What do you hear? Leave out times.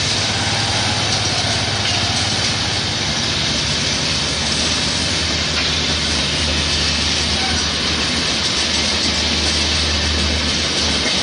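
Indian Railways LHB air-conditioned passenger coaches passing at speed: a steady rush of steel wheels on rail.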